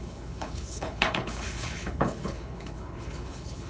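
Foam model-plane tail piece being lifted out of styrofoam packaging and set down, with light rubbing and a few short knocks, the sharpest about a second in and again about two seconds in.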